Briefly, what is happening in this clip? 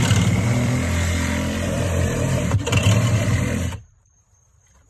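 Cordless DeWalt power saw cutting through fiberglass boat hull.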